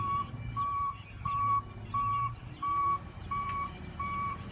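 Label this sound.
reversing alarm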